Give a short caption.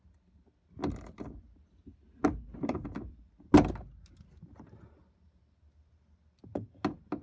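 A socket wrench, an extension and a Torx bit clanking and clicking as they are worked against a very tight hatch lift support bolt.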